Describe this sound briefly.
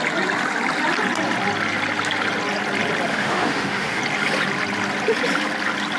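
Water trickling steadily in a fish-pedicure tank, with a few faint clicks and small splashes.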